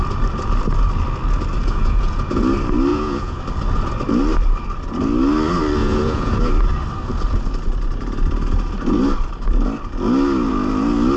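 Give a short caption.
Husqvarna TX 300 two-stroke dirt bike engine revving up and down over and over as the bike is ridden hard through a race course.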